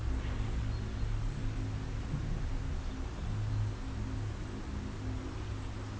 vianden, camping place, morning atmo
In the early morning at the camping place. Silent voices from behind the thin tent walls, a little wind, birds and the deep resonant bass of some traffic.
Vianden, Campingplatz, Morgenstimmung
Am frühen Morgen auf dem Campingplatz. Leise Stimmen hinter den Zeltwänden, ein kleiner Wind, Vögel und der tiefe Bass von etwas Verkehr.
Vianden, terrain de camping, ambiance matinale
Tôt le matin sur le terrain de camping. Des voix discrètes derrière la fine toile des tentes, un petit vent, des oiseaux et le bruit sourd du trafic routier.
Project - Klangraum Our - topographic field recordings, sound objects and social ambiences